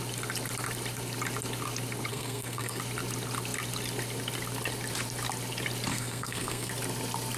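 Small tabletop rock fountain running: water trickling and dripping over its ledges into the basin, in many small irregular drips, over a steady low hum.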